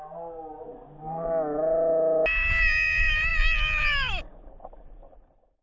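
A man yelling as he makes a harnessed jump, held close to a head or body-mounted camera: a long lower yell, then about two and a half seconds in a louder, higher-pitched scream that lasts about two seconds and breaks off, followed by faint rushing noise.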